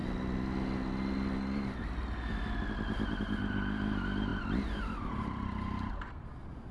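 Triumph Daytona 675 inline three-cylinder engine running at speed with a high whine. The pitch falls as the bike slows, drops steeply about four and a half seconds in, and the engine sound dies away about a second later.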